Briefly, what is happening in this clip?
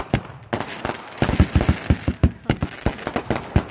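Fireworks going off in quick succession.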